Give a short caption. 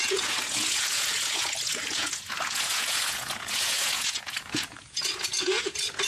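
Cast-iron hand pump being worked, water gushing from the spout and splashing into a metal bucket and over a hand being washed, with small metal clinks.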